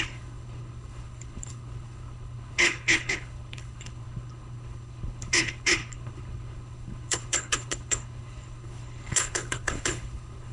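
A squeaker in a plush baby toy, squeezed in quick pairs of short squeaks three times. This is followed by three quick runs of sharp clicks in the second half.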